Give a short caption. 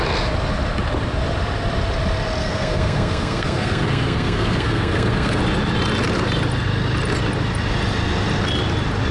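Steady noise of busy road traffic: engines of passing vehicles and tyre hiss, with a few brief clicks and knocks.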